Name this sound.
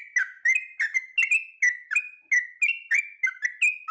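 bulbul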